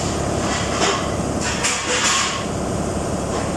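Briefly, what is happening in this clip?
Steady machine hum, like a running engine in the background.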